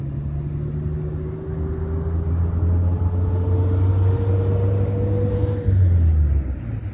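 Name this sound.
vehicle engine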